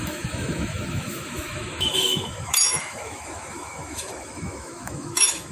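Metal hand tools and engine parts clinking against a Honda Shine motorcycle's exposed cylinder head as it is being dismantled: about four sharp clinks spread over a few seconds, over low handling rumble.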